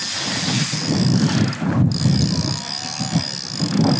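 Wind buffeting the microphone on a small boat in rough weather, a gusty low rumble that rises and falls, with a faint steady high whine behind it.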